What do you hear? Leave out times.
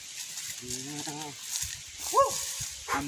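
A voice.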